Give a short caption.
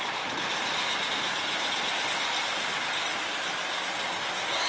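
Mack roll-off truck's diesel engine running as the truck pulls up along the curb.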